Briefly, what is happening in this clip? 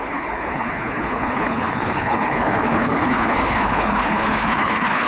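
A car approaching along the road.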